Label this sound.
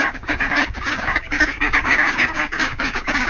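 geese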